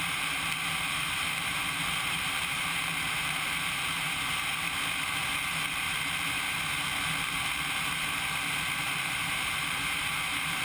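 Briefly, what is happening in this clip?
Light airplane's piston engine and propeller running at climb power, mixed with loud wind rushing past a camera mounted outside on the wing strut.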